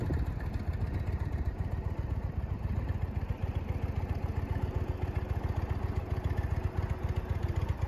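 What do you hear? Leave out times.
Indian Chieftain Limited's Thunder Stroke 116 V-twin idling steadily.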